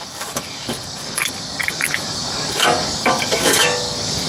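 Scattered light metallic clinks and scrapes, the loudest about three seconds in, as a rear brake caliper bracket is worked loose from the rotor and lifted away.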